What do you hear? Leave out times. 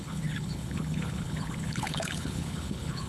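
Ducks quacking.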